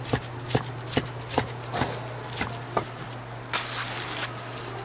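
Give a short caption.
A knife chopping on a cutting board.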